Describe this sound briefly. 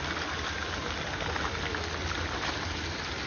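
Fountain water spraying and splashing into a pond: a steady, rain-like hiss of falling water.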